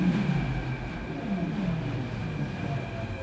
Sound effects > Vehicles
Recorded with Zoom H6 XY-Microphone. Location: Athens / Greece; standing in the middle of the subway station